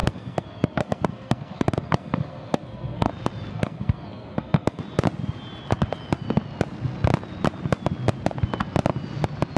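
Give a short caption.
Daytime fireworks finale.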